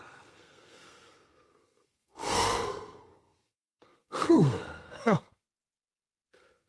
AS012949 relief
voice of user AS012949
comfort, solace, relief, male, human, man, vocal, voice, wordless, consolation, cheer